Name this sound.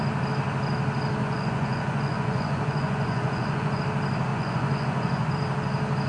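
cricket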